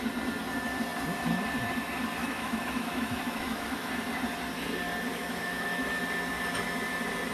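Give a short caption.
Tilt-head stand mixer: a knock as the head is set down.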